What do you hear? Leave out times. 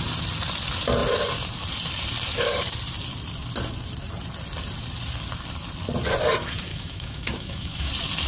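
Meat frying on a hot camp grill: a low steady hum with faint ticks.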